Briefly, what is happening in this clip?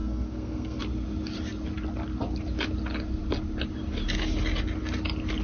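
Close-up chewing and biting of a mouthful of grilled beef, rice and kimchi, with irregular soft crunches and small wet clicks. A steady low hum runs underneath.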